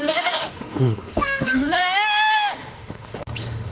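A young black-and-white goat bleating: one long, quavering bleat of over a second, starting about a second in.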